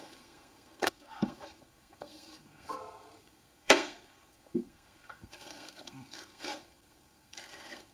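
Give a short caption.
Light clicks and taps of a small steel part being handled.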